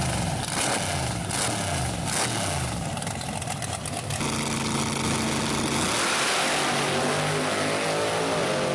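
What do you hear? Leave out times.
Chevy LUV drag pickup doing a burnout: engine revving up and down as the rear tyres spin.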